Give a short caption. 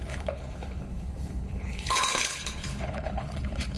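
Clam shells clinking and rattling against each other and a plastic container as the clams are drained and handled.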